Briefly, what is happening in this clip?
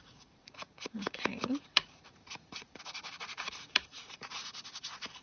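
Ink pad rubbed along the edges of a paper journaling card: soft scratchy rubbing with a few light clicks and taps.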